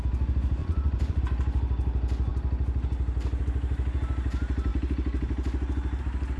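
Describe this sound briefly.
125cc motorcycle engine running with a steady, fast pulsing rumble.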